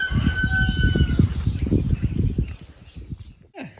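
A rooster crowing: one long held call that ends about one and a half seconds in, with low rumbling thumps beneath it.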